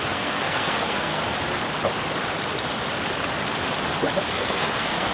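Steady rush of flowing river water, with a couple of faint short sounds about one and a half and four seconds in.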